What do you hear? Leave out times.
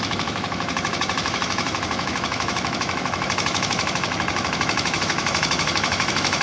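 Motorboat engine idling steadily, an even mechanical hum that does not change.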